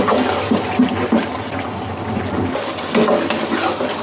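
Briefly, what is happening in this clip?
Metal spatula stirring and scraping mutton in a pan of thick, oily gravy frying over high heat.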